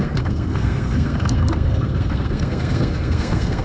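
Steady low rumble of wind and water around an open fishing boat on the lake, with a few faint light ticks and clicks.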